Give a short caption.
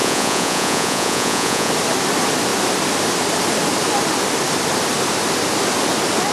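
Steady rush of water cascading over the rocks of Dunn's River Falls.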